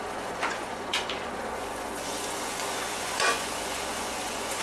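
Crumbed lamb chops sizzling in hot olive oil in an electric frying pan as they are laid in. The sizzle grows louder about two seconds in, and there is a sharp knock against the pan about three and a half seconds in.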